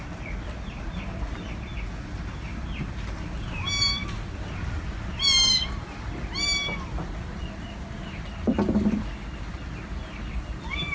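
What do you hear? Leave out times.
Kitten meowing repeatedly.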